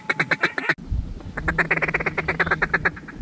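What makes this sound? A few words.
duck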